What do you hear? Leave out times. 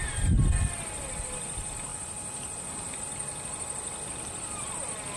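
Insects calling in the background.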